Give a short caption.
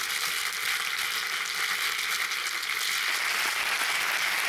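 Audience applauding.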